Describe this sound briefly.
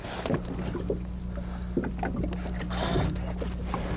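Lake water splashing and lapping at the side of a boat as a large lake trout is held in it to revive, with two louder splashes and a few sharp knocks against the hull.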